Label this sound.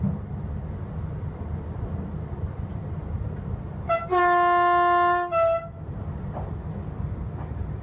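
train horn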